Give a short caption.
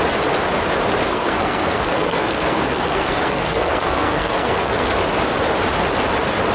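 Steady gentle rain falling, an even hiss sprinkled with faint scattered ticks of drops.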